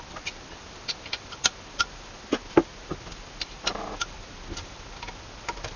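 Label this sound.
engine parts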